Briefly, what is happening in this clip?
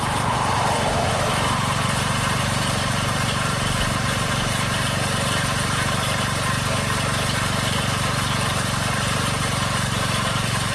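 Small engine of a Janick 1500 walk-behind trencher running steadily under load as its blade cuts a trench and buries wire.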